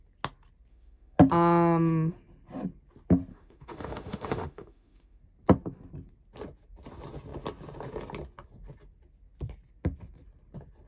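Plastic Curology skincare bottles and a tube being handled and set down on a surface: scattered light knocks and clicks with soft rustling between them. A short hummed voice sound comes about one and a half seconds in.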